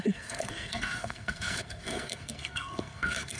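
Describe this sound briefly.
Scattered light metallic clinks and knocks, like metal tools or objects being handled and striking one another.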